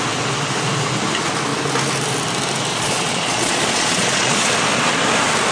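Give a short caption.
Model trains running on the layout's track.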